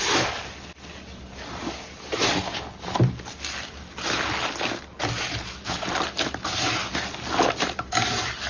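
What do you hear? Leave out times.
Hands pressing and squishing slime: a dense run of loud crackling and crunching pops.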